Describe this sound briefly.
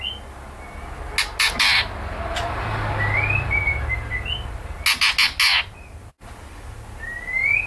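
White-rumped shama calling.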